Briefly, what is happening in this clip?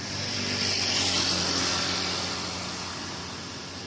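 A motor vehicle's engine passing by.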